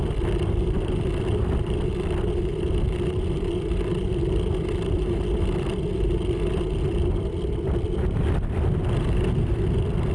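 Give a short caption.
Wind rushing over the microphone of a handlebar-mounted camera on a moving road bike, with a steady hum of tyres on tarmac.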